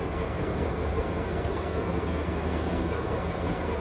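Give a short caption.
Freight train of hopper wagons rolling past, wheels clattering on the rails with brief high-pitched wheel squeals now and then over a steady low drone.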